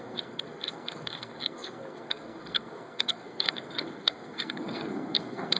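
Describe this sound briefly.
Small metal nuts being threaded by hand onto a wheel hub's studs: faint, irregular light clicks and ticks of metal on metal, with a soft rustle of handling.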